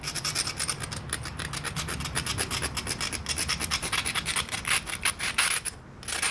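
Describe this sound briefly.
An abrading stone rubbed quickly back and forth along the edge of a Texas tab flint preform, grinding the edge to prepare it for pressure flaking.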